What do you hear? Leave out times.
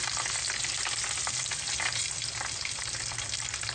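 Chicken wings frying in hot oil in a frying pan: a steady sizzle full of small popping crackles.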